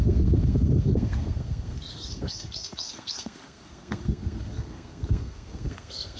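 A small bird calling a quick run of short falling chirps, about five in a row, then a few more near the end. A low rustling rumble in the first second and a half is the loudest sound.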